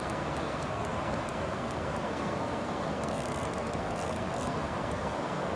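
Steady rushing roar of water pouring through a dam's spillway gates into the river, an even rumble that does not change.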